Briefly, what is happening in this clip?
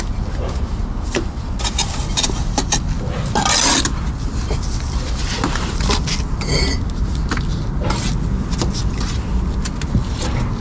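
Bricklayer's steel trowel scraping mortar on brickwork.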